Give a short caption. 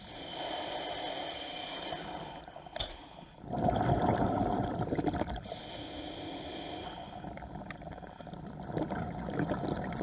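Scuba regulator breathing underwater: hissing inhalations alternate with bursts of bubbling exhaled air.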